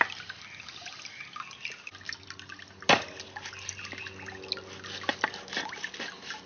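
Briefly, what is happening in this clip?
Kitchen clatter while cooking.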